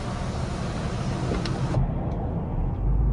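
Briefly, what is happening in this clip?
Steady low road and drivetrain rumble inside the cabin of a 2023 Lincoln Aviator Black Label at cruising speed.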